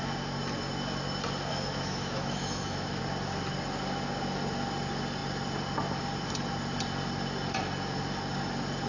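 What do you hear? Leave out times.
Steady workshop machine hum with several steady tones. A few sharp metallic clicks come from a steel T-handle socket wrench being set on and turned on the oil pump cover bolts.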